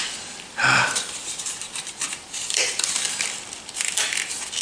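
Light rustling and a few sharp small clicks as small metal instruments and their packaging are handled.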